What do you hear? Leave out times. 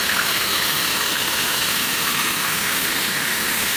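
Cement hopper spray gun blasting compressed air in long hissing bursts as it sprays cement, with the 6-gallon air compressor's motor running steadily underneath.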